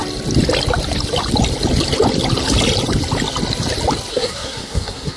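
Small waves lapping at a sandy shore, the water washing in and running back over the sand.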